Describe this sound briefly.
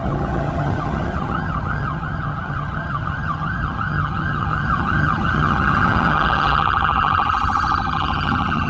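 Ambulance siren approaching and passing.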